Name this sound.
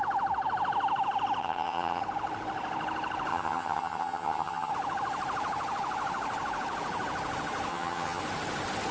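siren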